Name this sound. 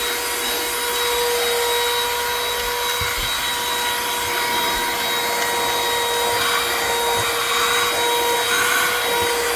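vacuum cleaner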